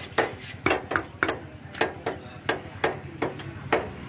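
Butcher's cleaver chopping mutton on a wooden chopping block, a steady run of sharp strokes about two to three a second.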